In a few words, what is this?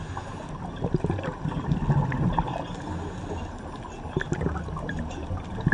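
water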